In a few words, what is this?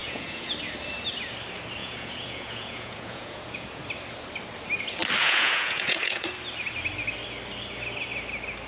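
rifle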